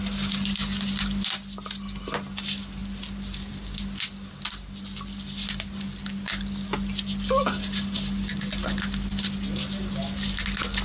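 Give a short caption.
Shells of cooked giant freshwater shrimp being cracked and torn apart by hand: irregular sharp cracks and tearing snaps, some in quick clusters, over a steady low hum.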